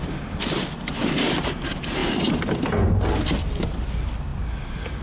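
Dumpster debris being shifted by hand: plastic sheeting and cardboard rustling, wooden panels scraping and knocking, with a heavier thump just before three seconds in.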